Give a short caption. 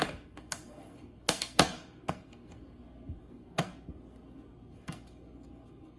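The plastic clips of an HP Pavilion 15 laptop's bottom cover unsnapping as a pry tool works along the edge: about ten sharp clicks at uneven intervals.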